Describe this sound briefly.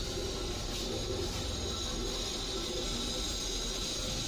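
Samsung 8 kg EcoBubble top-load washing machine draining its rinse water: a steady hum with water running out of the tub.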